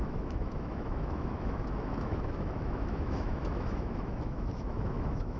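Steady wind noise buffeting the microphone of a masthead camera on a Mach 2 Moth sailing on its foils: a loud, even, deep rush with no breaks.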